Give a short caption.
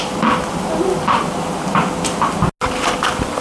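A toddler's bare feet slapping and tapping on a tiled floor in short irregular steps.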